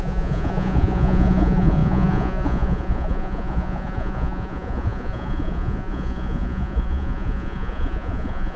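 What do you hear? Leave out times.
City traffic with buses: a steady rumble of engines.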